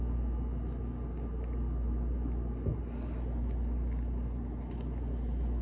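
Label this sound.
machine hum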